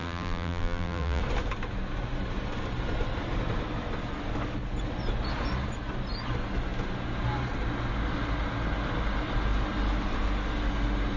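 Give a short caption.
Nissan Diesel PF6TB diesel engine of a Tadano GT550E truck crane running steadily under way, heard from inside the cab with road and traffic noise coming through the partly open side window.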